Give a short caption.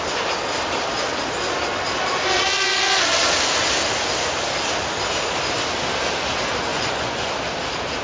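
A freight train of autorack cars rolling steadily past, wheels clicking over the rail joints with faint steady squealing tones.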